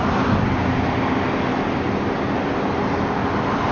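Steady engine and road noise from inside a slowly moving car.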